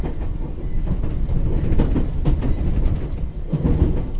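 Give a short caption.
JR East 701 series electric train running, heard from inside the carriage: the wheels rumble on the rails, with irregular clicks and knocks over the track.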